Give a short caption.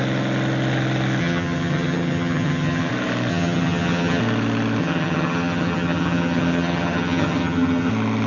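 International 766 tractor's diesel engine running under load while pulling a weight-transfer sled.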